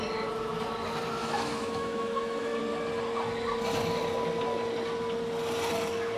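Ambient soundscape of a dark boat ride's artificial rainforest, played over speakers: a steady held hum with short scattered chirps and calls of imagined forest creatures and a few brief rustling hisses.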